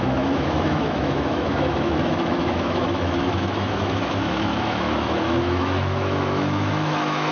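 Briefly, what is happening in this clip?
John Deere 4250 super stock pulling tractor's turbocharged diesel engine running flat out under load as it drags the weight sled down the track.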